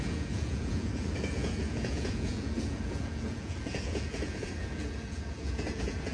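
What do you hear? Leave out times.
CSX freight train rolling steadily past, its car wheels clacking over the rail joints with a continuous heavy rumble.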